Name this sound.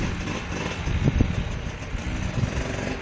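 dirt bike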